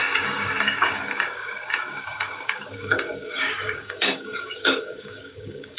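Steel spoon stirring raw mango pieces in an iron kadai, clinking and scraping against the pan, with the sharpest knocks about four seconds in and near the end. A faint sizzle of the freshly added water dies away in the first second or two.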